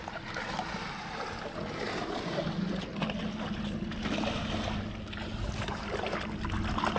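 Wind and water around a small fishing boat, with a steady low hum that comes in about two seconds in.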